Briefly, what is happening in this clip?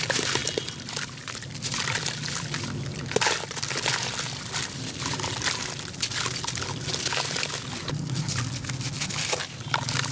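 Wet, gravel-studded sand-cement being crumbled by hand into a bucket of water: continuous crunching and crackling of grit, with splashing and sloshing as the pieces drop in.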